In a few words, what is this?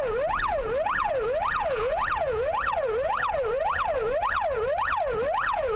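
police siren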